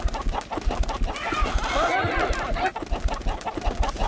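Chicken and rooster clucks and crows from a film soundtrack, cut into a rhythm over a quick, regular low thump.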